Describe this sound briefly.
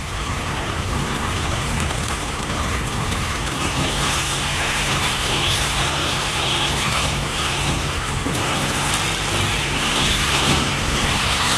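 Aval kesari (sweetened beaten rice) sizzling steadily in ghee in a nonstick pan as it is stirred with a wooden spatula.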